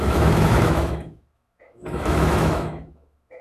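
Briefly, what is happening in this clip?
Household electric sewing machine stitching in starts and stops, topstitching along a zipper.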